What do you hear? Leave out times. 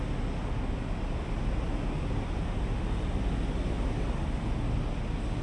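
Steady road traffic on a multi-lane highway.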